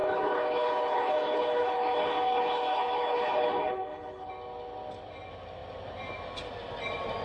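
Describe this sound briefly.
Diesel freight locomotive's chime air horn sounding the grade-crossing pattern: two long blasts, one short.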